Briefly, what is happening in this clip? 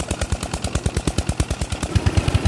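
Single-cylinder diesel 'Peter' engine driving a tubewell pump, chugging in a rapid, even beat, with water gushing from the outlet pipe into a pool.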